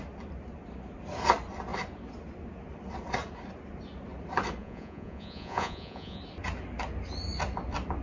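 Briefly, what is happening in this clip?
Kitchen knife chopping frozen galangal on a wooden cutting board.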